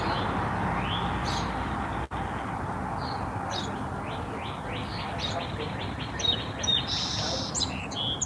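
Small birds chirping faintly over steady outdoor background noise. There is a quick run of short chirps from about three to seven seconds in, then a few higher held notes near the end.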